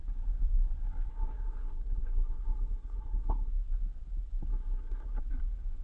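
Muffled low rumble of water movement and handling heard through a GoPro's waterproof housing held underwater, with a few sharp clicks or taps, the clearest a little past the middle.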